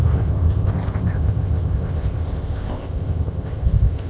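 A dog panting over a steady low rumble, with a short thump near the end.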